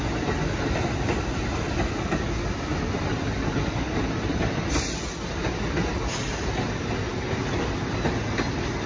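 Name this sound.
subway train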